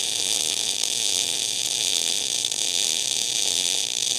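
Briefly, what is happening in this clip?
MIG/MAG welding arc on steel tube.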